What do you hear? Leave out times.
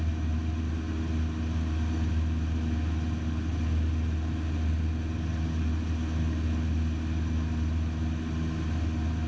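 A light single-engine aircraft's piston engine and propeller running steadily, heard from inside the cockpit in flight as an unbroken low drone.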